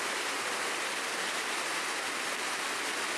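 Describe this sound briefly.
Creek water cascading over rocks in a small waterfall: a steady, unbroken rush.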